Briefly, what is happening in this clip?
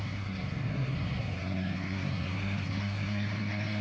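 International Harvester 184 compact tractor's four-cylinder gasoline engine running steadily under way.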